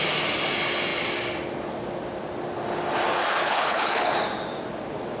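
A man breathing slowly and deeply while holding a stretch: two long breaths, the second louder.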